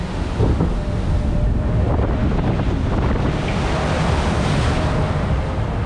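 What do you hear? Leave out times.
Steady rushing and splashing water of the Splash Mountain log flume channel as the log boat moves along it, with wind on the microphone adding a low rumble.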